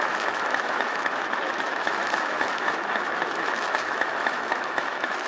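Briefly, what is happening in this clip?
Audience applauding, a dense patter of clapping heard through an old band-limited recording. It holds steady.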